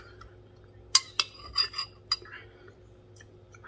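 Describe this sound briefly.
A metal spoon clinking against a ceramic bowl of fruit and coconut milk: about fifteen sharp, irregular clinks.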